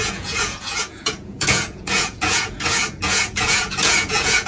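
Wire whisk beating thick yogurt (qatiq) in a pot: a rhythmic wet swishing, about three strokes a second.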